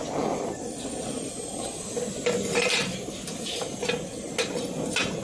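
Gas torch flame hissing steadily while a cast-aluminium part is brazed with aluminium-alloy rod, with four sharp metallic clinks from about two and a half seconds in, the second the loudest.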